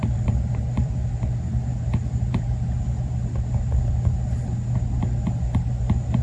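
Apple Pencil tip tapping and stroking on an iPad Pro's glass screen while sketching: light, irregular plastic-on-glass ticks, about three a second, over a steady low hum.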